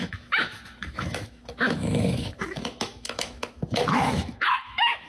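Two dogs play-fighting, growling with a run of short, sharp barks; the low growl is strongest about one and a half seconds in, and the loudest bark comes near the end.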